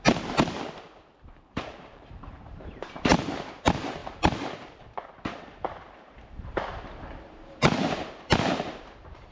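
Semi-automatic AR-style rifle fired in an uneven string of about a dozen shots, several in quick pairs about half a second apart, each followed by a short echo.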